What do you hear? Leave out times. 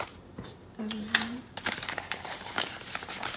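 Paper banknotes and plastic cash envelopes being handled: crinkling and rustling, with many sharp clicks and taps throughout. A few brief murmured voice sounds come in between.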